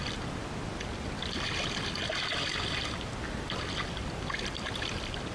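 Water splashing and trickling as a hand is swished in the lake beside a kayak, in two bouts, the first and louder one about a second in.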